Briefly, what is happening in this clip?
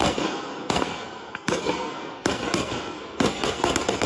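Fireworks going off in quick succession.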